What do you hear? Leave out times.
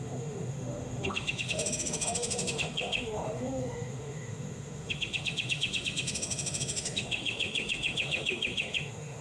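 Grey-cheeked bulbul (cucak jenggot) singing its rapid 'besetan' chatter.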